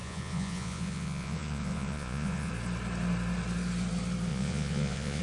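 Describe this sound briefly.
Outboard motor of a small motorboat running steadily under way, a constant low hum with an even hiss over it.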